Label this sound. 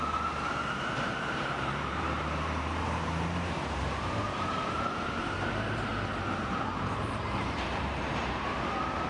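siren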